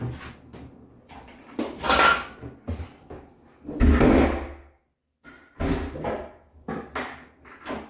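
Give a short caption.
Bathroom door's newly fitted lever handle being turned and the door opened and shut over and over, with a long string of latch clicks and knocks and a few louder thuds as the door closes against the frame. This is a test of the new handle and latch.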